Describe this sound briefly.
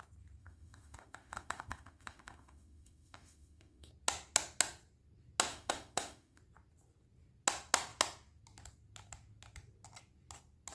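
Knife cutting fresh produce on a cutting board.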